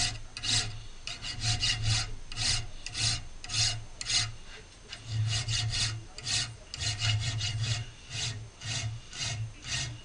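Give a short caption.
Hand file worked rapidly back and forth over a metal gun part held in a vise.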